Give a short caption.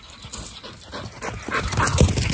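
A spaniel-type dog breathing and moving close by, among a run of short rustles and clicks of movement through grass.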